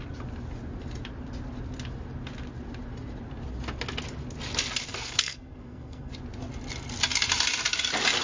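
Small decorative rocks clicking and clattering against a glass planter and each other as they are handled and tipped out onto a pile, with scattered clicks at first and a longer, louder rattling pour in the second half.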